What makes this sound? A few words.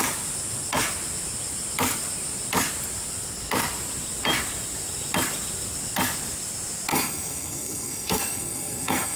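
chopping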